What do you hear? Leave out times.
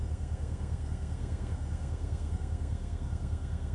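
SD40-2 diesel locomotive engine idling: a steady, even low drone.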